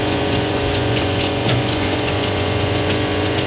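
Hot oil in a kadai bubbling and sizzling around a batter-coated naan frying in it, with scattered small crackles. A steady low hum runs underneath.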